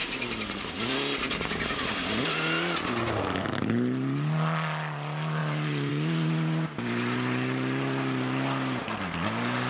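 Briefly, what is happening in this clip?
Rally cars driven flat out on a loose-surface stage, one after another, engines revving hard, with the pitch climbing through the gears and dropping as the drivers lift for corners. There are several abrupt breaks where the sound jumps from one car to the next.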